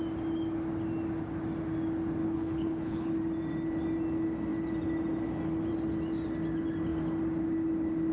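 Jet engines of a taxiing Airbus A330-300, its General Electric CF6-80E1 turbofans at low thrust, give a steady drone with a constant hum. A faint high whine joins about three and a half seconds in. Small birds chirp now and then.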